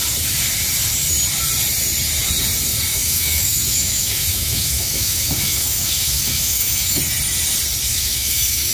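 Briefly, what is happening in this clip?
Loaded freight wagons of a long train rolling steadily past: a continuous hiss of steel wheels on the rails over a low rumble, even throughout.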